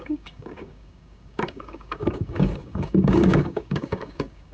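Boxed Funko Pop figures being handled and stacked: cardboard boxes with plastic windows knocking and rubbing together. It begins after a quiet second and a half as a run of clicks and knocks.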